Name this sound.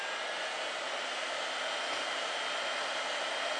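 heat gun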